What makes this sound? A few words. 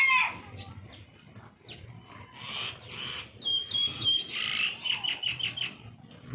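bird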